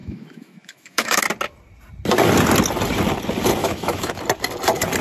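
Hollow plastic ball-pit balls clattering as a hand rummages through them: a few sharp knocks a little over half a second in, then a continuous dense rattle from about two seconds in.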